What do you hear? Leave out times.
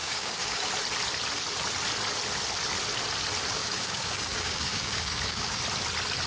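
Garden-hose spray nozzle showering water onto a red-hot 1045 steel hammer head and splashing into a bucket, a steady rushing hiss: the spray quench that hardens the head.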